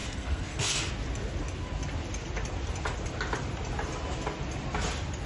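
Irregular light ticks and clicks, with two louder knocks about half a second in and near the end, over a low steady rumble.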